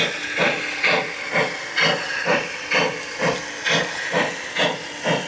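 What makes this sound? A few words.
model steam locomotive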